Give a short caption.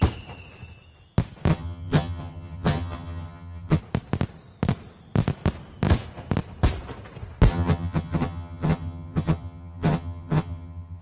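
Fireworks display: rapid sharp bangs and crackle, several close together.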